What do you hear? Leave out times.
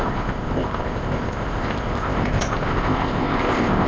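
Rain falling on a car's roof and windscreen, heard from inside the car: a steady hiss with scattered sharp drop hits over a faint low rumble.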